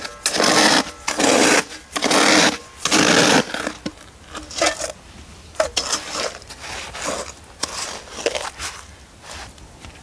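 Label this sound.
snow scooping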